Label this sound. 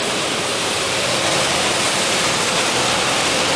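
go-kart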